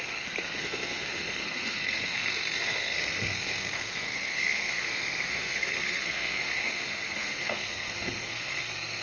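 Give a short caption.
Motorized toy train running.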